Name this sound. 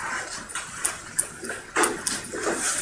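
stylus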